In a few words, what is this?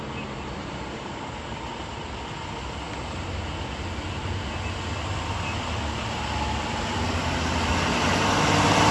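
fire truck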